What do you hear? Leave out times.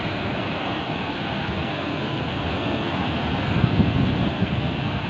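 Floodwater gushing through the open crest gates of the Kabini dam spillway: a steady, loud rush of falling water, with a few louder low gusts of wind on the microphone.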